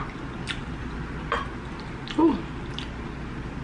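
A spoon stirring and scooping thick cheese grits, giving a few short wet squelches and clicks, the loudest a little past halfway.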